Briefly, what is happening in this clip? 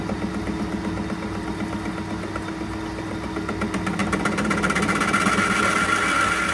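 Metal lathe turning a cast brake cylinder, the motor and spindle running steadily throughout.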